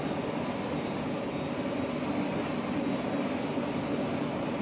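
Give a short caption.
Steady machinery noise: a constant drone with a low hum, unbroken and even in level.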